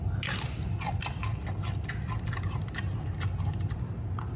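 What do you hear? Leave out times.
Giant panda biting and chewing a bamboo shoot: irregular crisp crunches.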